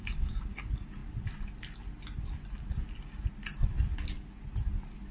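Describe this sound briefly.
Close-miked chewing of shabu, sliced pork in broth, with wet mouth sounds and scattered short clicks.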